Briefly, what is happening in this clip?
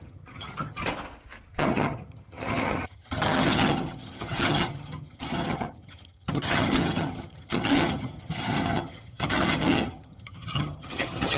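Hollow concrete blocks being handled off a pickup truck bed.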